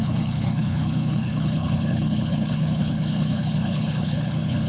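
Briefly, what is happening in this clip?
A sports car engine running loudly through its exhaust at a steady, unchanging pitch.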